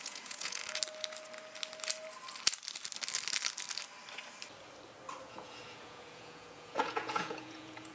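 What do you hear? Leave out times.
Water running from a miniature toy-kitchen faucet into a tiny metal sink as a small ceramic dish is rinsed, with light clinks and taps of the dish.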